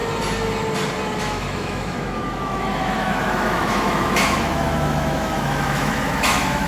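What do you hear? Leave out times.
Hollymatic 4000 mixer grinder's two-speed grind motor and gearbox running steadily at high speed with a strong hum.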